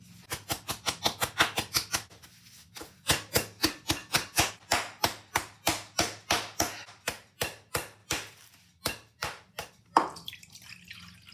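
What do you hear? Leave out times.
Meat mallet pounding chicken breasts flat through plastic wrap on a wooden cutting board.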